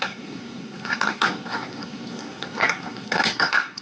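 Light plastic clacks and knocks in a few quick clusters as a Congo African grey parrot works plastic stacking cups and rings with its beak.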